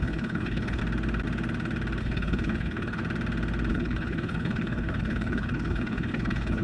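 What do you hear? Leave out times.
Film projector running: a steady mechanical whir and hum with a regular low throb, unchanged throughout.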